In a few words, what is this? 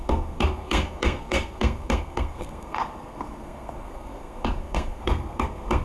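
hand saw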